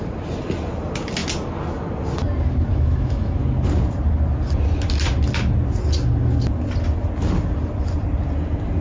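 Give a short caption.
Plastic clothes hangers clicking and clattering and laundry rustling as dry washing is taken in and handled. The clicks come scattered and irregular.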